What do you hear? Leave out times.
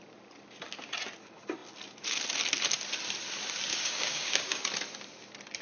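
A thin plastic sheet crinkling as it is pulled and lifted from under a clay sculpture: a few small crackles.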